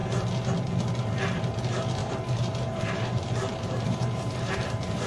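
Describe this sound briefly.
Bakery dough mixer with a spiral hook running steadily, turning dry flour, sugar and salt in a steel bowl for the dry-mix stage before the wet ingredients.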